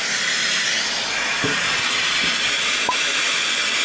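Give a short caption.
Pink noise played through an iPhone 12 Pro Max's built-in speakers.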